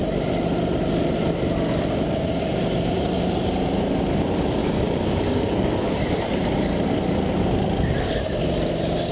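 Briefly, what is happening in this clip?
Go-kart engine running hard through a lap.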